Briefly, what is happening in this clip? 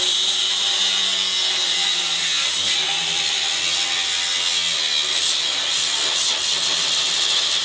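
DeWalt angle grinder cutting through thin 1/16-inch steel channel.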